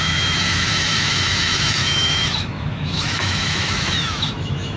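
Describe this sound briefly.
DeWalt DCD777 18V brushless cordless drill boring into a wooden board with a 7 mm wood bit.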